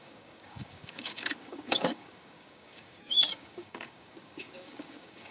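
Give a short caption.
Pet rats and a rabbit scratching and pattering softly about a wooden hutch among fresh greens.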